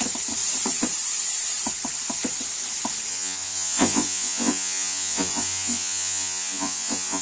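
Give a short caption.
Grated cauliflower sizzling as it fries in oil in a kadhai, with a steady hiss, while a silicone spatula stirs it and scrapes and taps against the pan at irregular moments. The cauliflower is being fried to take off its rawness and dry out the water it releases.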